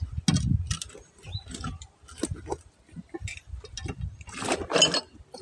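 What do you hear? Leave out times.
Irregular knocks and clinks of an iron crowbar and loose stones against the split boulder as it is pried apart.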